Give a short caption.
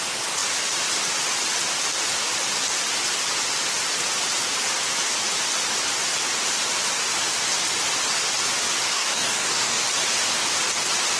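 Heavy summer rain falling steadily on trees, leaves and ground, a continuous hiss.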